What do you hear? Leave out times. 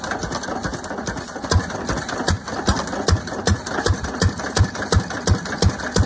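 Fairbanks-Morse Model Z single-cylinder stationary engine running.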